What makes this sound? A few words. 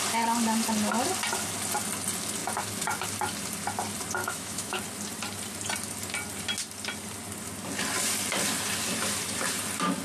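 stir-frying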